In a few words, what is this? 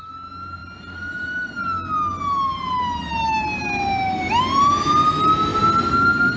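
fire engine siren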